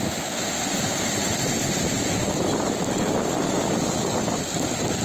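Wind buffeting the microphone over the steady wash of rough surf breaking on the shore.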